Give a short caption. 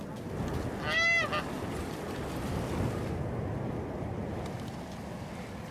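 Hand-held wooden goose call blown in short honks to lure incoming geese.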